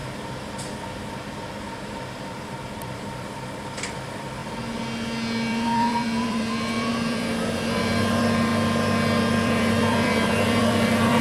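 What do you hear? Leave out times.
Eurostar e300 (Class 373) high-speed train's traction equipment whining as the train starts to pull away.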